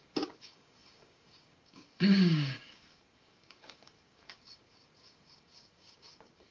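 A short voiced sound from a person, falling in pitch and lasting about half a second, about two seconds in; it is the loudest sound. A sharp click comes about half a second in, with faint light taps and rustles scattered around it.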